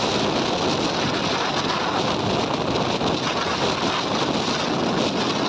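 Strong gale wind blowing over a fishing boat's deck and buffeting the microphone, over a rough, breaking sea. A steady, loud rush of noise.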